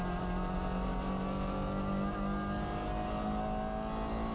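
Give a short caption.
Race car engine heard from onboard, running hard under load with its pitch climbing slowly.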